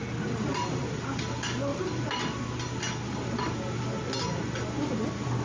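A steel spatula and knife clacking against a teppan iron griddle: about ten sharp metallic clacks at uneven intervals between about a half and four and a half seconds in, over the steady sizzle of steak pieces frying.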